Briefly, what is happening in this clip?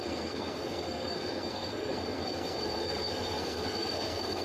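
Saemaeul-ho passenger cars rolling past at a station platform.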